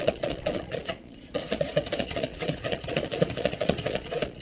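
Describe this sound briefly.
Wire whisk beating a leche flan custard mixture of egg yolks and milk in a stainless steel bowl, in fast, even strokes.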